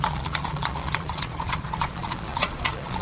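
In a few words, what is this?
horse hooves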